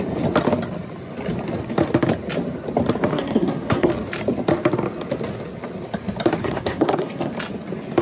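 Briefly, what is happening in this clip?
Glass marbles rolling down a cardboard marble run: a steady rumble with frequent small clicks and knocks.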